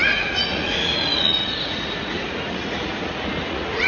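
Loud, dense noise of a busy indoor play area in a mall, with high-pitched squeals rising and falling through it.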